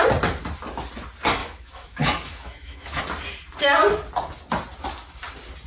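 A Sheepdoodle puppy moving about on a leash, making a run of short taps and clicks between two spoken commands, as it gets up from a sit instead of lying down.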